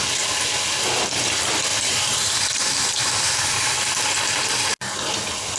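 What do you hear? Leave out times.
Batter-coated potato bondas deep-frying in hot oil: a steady sizzle with scattered crackles and pops.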